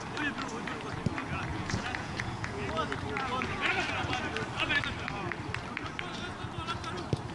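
Several people talking and calling out at once, overlapping, with a run of short sharp clicks between about four and a half and six and a half seconds in.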